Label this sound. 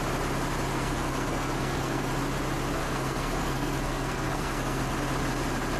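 dump truck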